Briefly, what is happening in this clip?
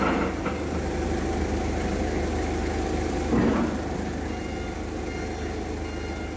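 Forklift engine running steadily as the heavy compactor blade is handled.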